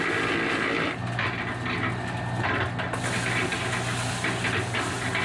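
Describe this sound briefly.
Electric drum concrete mixer running, a steady motor hum under the gritty churning of concrete mix tumbling in the turning drum.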